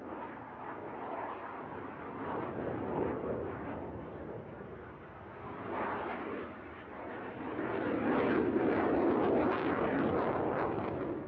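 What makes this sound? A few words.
jet aircraft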